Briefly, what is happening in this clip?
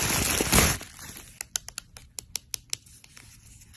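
Makeup packaging being unwrapped by hand.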